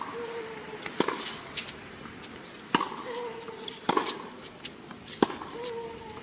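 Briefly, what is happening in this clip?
Tennis rally on a hard court.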